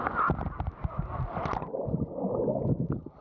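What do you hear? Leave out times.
Indoor pool water: fountains splashing steadily.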